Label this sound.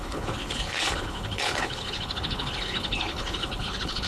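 animal chirring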